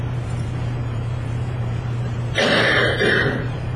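A person clearing their throat loudly in two quick bursts about two and a half seconds in, over a steady low hum.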